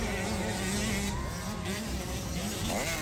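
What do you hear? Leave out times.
Several 65cc two-stroke motocross bikes running, their engines revving up and down over one another.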